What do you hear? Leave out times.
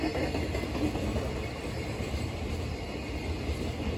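Container wagons of a long JR Freight train rolling past at speed, their wheels clacking over the rail joints in a steady rumble.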